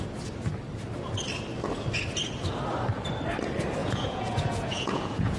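Doubles tennis rally on an indoor hard court: a few sharp racquet-on-ball strikes and short, high sneaker squeaks on the court surface, in a large echoing hall.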